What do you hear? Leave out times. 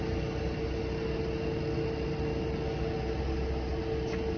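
Steady mechanical hum with a constant mid-pitched tone, like a small motor or fan running, unchanged throughout.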